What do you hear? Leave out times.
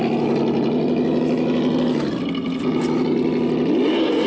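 Simulated engine sound from a KY RC sound kit on a 1/8-scale RC Land Rover crawler: a steady idle.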